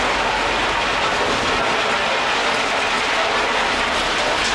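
Train of freight hopper wagons rolling past, steel wheels running on the rails with a steady noise.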